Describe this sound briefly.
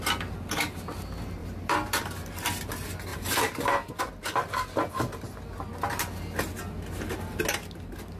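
Thin sheet-metal cable tray being handled while masking tape is pulled from the roll and pressed around its joint.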